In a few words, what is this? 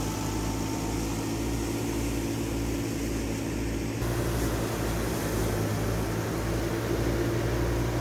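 tractor thresher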